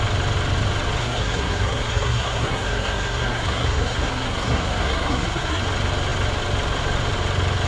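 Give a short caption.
Land Rover Freelander 2 engine idling steadily, a low even hum.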